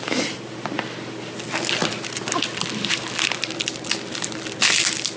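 Plastic wrapping on a package crinkling and crackling in scattered bursts as it is gripped and handled, busiest near the end.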